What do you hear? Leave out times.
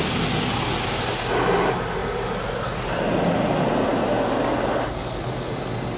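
Automatic soft-touch car wash heard from inside the car.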